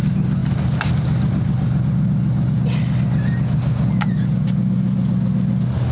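A boat's engine running steadily at an even pitch, with a few light knocks over it.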